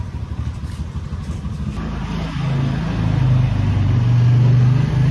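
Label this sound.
scooter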